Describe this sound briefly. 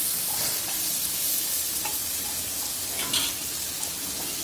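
Chicken pieces sizzling in hot oil in an iron kadai, with a spatula scraping and stirring now and then.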